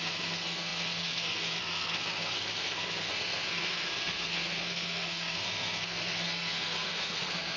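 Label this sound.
sawmill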